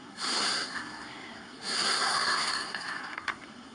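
Two breaths blown hard into a puzzle box's hollow handle tube, a short one and then a longer one, spinning the light aluminium fan inside that turns a threaded rod to drive the latch plunger locked. A few small clicks follow near the end.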